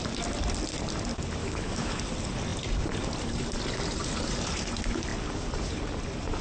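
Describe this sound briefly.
Steady rain falling on a wet cobblestone street.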